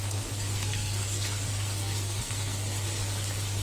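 Boiled potatoes frying in butter and olive oil in a pan: a steady sizzle with small scattered crackles. A steady low hum runs underneath.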